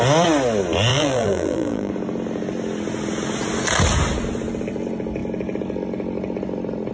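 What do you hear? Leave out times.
Chainsaw high up in a tree, heard from the ground, its engine revving up and down several times while cutting.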